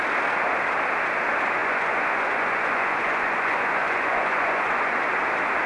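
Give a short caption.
Steady single-sideband receiver hiss from a Yaesu FT-897 tuned to the FO-29 satellite's 70 cm downlink, fed by a homebrew quadrifilar helix antenna. The hiss has no treble, and no station stands out above the noise.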